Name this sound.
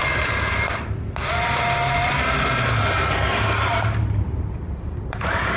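toy car motor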